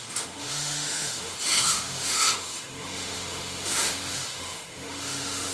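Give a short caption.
A hand tool rasping and knocking against a concrete block wall.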